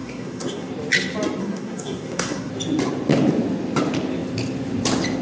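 Badminton rackets striking a shuttlecock in a doubles rally: a series of sharp hits roughly a second apart, the loudest about two-thirds of the way through.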